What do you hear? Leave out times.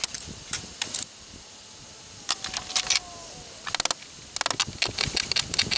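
Hand-tool woodworking at a bench: scattered knocks and clatter of wooden workpieces and tools.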